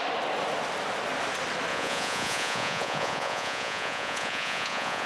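Ice hockey game in play: a steady noisy hiss of the rink with several sharp clacks, the strongest right at the start and about three seconds in.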